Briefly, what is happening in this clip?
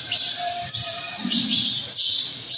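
Many small birds chirping rapidly and continuously in a dense chorus of high, quick notes.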